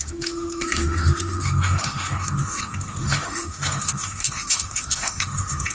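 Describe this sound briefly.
Several puppies eating from a steel plate: a steady run of small, irregular wet lapping and smacking clicks as they lick up milk and chew roti.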